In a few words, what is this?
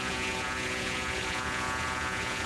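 model aircraft motor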